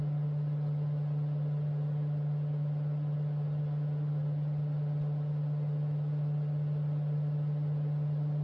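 Kitchen fan running with a steady low hum.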